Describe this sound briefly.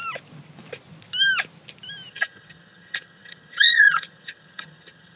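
Kittens mewing.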